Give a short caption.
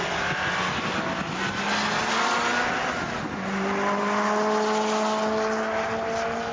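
Subaru Impreza's flat-four engine accelerating hard, its pitch climbing through a gear.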